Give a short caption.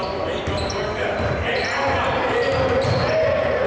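Basketball game sound in a large gym: indistinct overlapping voices from players, bench and crowd, with a basketball bouncing on the hardwood.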